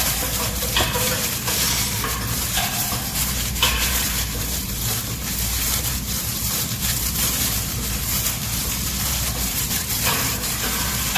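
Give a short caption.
Gloved hands squishing and turning pieces of meat in a bowl of wet marinade: irregular wet squelching with the crinkle of disposable plastic gloves, over a low steady hum.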